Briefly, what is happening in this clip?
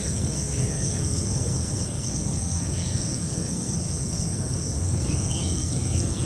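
Crickets chirring steadily, faint and high-pitched, with a low hum underneath.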